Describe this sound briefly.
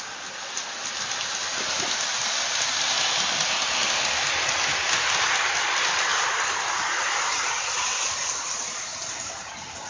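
Toy train running round a plastic oval track: a steady hissing whirr with rapid fine clicking, swelling louder and fading again several times as the train comes near and goes away.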